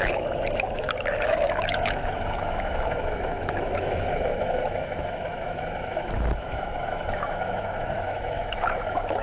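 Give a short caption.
Water rushing and gurgling around a GoPro held underwater in its waterproof housing: a loud, muffled, steady rush with scattered clicks and knocks.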